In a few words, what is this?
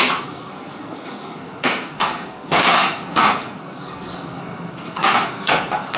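kitchen clatter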